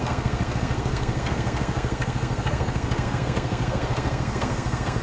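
Motorcycle engines idling at a standstill, the nearest one running with an even, rapid throb.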